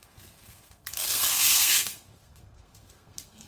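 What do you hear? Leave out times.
Black plastic shipping bag being torn open and handled.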